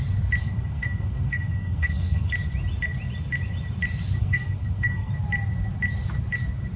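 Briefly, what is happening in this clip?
Outdoor ambience.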